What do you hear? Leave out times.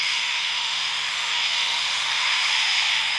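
Twin Eurojet EJ200 turbofans of a two-seat Eurofighter Typhoon running at low taxiing power: a steady, high-pitched jet whine over a rushing hiss, swelling a little now and then.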